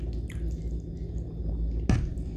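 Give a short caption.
Someone chewing spaghetti marinara, with many scattered sharp wet clicks and smacks from eating over a steady low hum.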